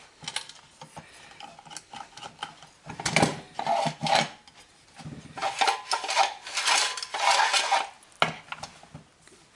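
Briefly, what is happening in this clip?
Hand-handling of a plastic outboard recoil starter housing and small metal parts on a workbench: scattered clicks, knocks and taps of plastic and metal.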